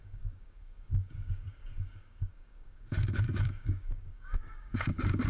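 Paintball marker firing: a quick burst of about four shots a little under three seconds in, then a faster string of shots at about seven a second near the end. Low, uneven thuds of movement come before the shots.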